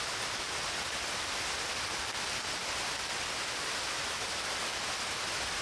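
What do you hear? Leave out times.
Steady, even hiss of rain with no distinct drops or thunder.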